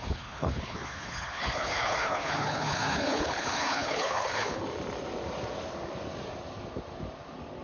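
Two classic muscle cars, a 1971 Dodge Charger and a 1970 Challenger each with a 426 Hemi V8, launching and running at full throttle side by side down a drag strip. The engine noise swells from about a second in, with pitch sweeps as the revs rise and fall. It drops off sharply about five seconds in and fades to a lower, quieter engine sound.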